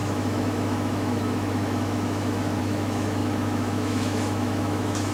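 Steady low machine hum with a background hiss, unchanging throughout.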